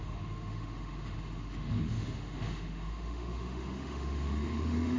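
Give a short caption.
Iveco side-loader garbage truck's diesel engine idling and revving up in swells as it works the kerbside bins.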